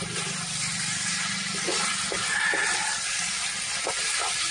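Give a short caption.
Chicken and tomatoes sizzling in hot oil in a pan as they fry, with a steady hiss.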